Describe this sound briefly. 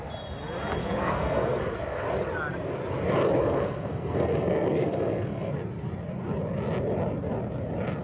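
Jet aircraft of an aerobatic display flying overhead, their engine noise rising and falling as they manoeuvre.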